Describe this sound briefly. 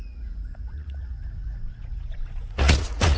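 Birds chirping over a low steady rumble.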